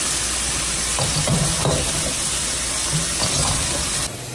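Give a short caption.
Food sizzling in a frying pan on a gas stove while a utensil stirs it, with scattered clicks and scrapes against the pan.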